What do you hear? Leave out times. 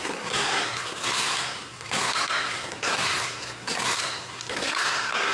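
Sliced apples tossed by hand in a disposable aluminium foil pan.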